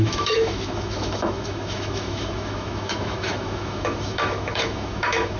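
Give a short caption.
Hand tools clicking and clinking against metal parts in a car's engine bay: scattered light clicks.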